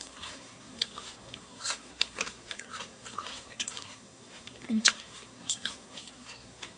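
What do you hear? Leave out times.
Close-miked chewing of Caesar salad, romaine lettuce and croutons, heard as a scatter of small crisp crunches and mouth clicks.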